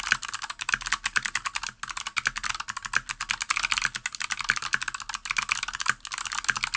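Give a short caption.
Fast typing on clicky mechanical keyboards: stock, unlubed Cherry MX Blue switches on an Anne Pro.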